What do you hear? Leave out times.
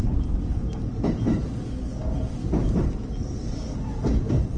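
An electric local train running on the rails, heard from inside its driver's cab: a steady low rumble as it slows.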